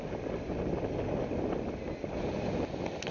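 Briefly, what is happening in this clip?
Steady rush of wind on the microphone and rumble of a bicycle rolling along a paved path, heard from a camera mounted on the bike.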